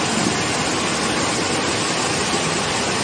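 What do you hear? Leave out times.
Waterfall pouring down a high rock face into a stream: a steady, even rush of falling water.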